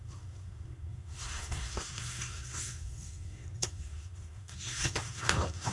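Pages of a picture book being turned and handled: soft paper rustles about a second in and again near the end, with a few light taps between.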